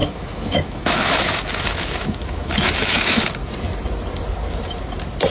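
Hands handling thread and hackle at a fly-tying vise while finishing a parachute dry fly: a few small clicks and two short bursts of soft rustling.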